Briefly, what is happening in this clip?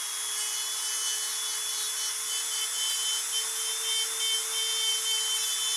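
Dremel rotary tool with a sanding bit starting up.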